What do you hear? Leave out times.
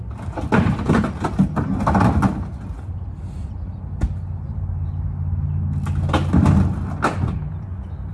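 Cut cherry firewood rounds knocking and scraping against each other and the pickup's bed as they are loaded and stacked.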